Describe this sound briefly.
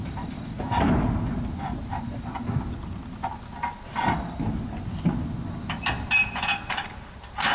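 Steel tube livestock gate being handled and latched: a series of sharp metallic knocks and rattles, one of them ringing briefly.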